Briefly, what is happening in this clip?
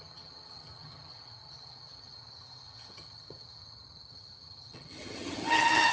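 Steady high-pitched insect trill, likely crickets.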